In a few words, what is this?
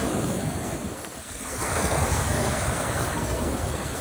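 surf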